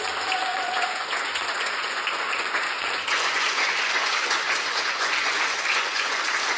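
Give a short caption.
Audience applauding.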